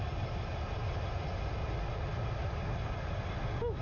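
Steady wind rumble buffeting a handlebar-mounted camera's microphone on a road bike riding at about 45 km/h, with tyre hum on asphalt underneath. A brief pitched chirp comes near the end.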